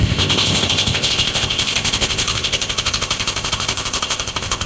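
Express train passing, its last coach going by and its low rumble drawing away. Over the rumble runs a rapid, even, high-pitched pulsing of about nine pulses a second, starting half a second in; it is the loudest sound.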